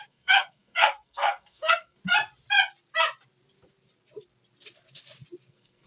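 A dog giving a quick run of about eight short, high-pitched yips or whimpers, roughly two a second, that stop a little over three seconds in, followed by faint clicks.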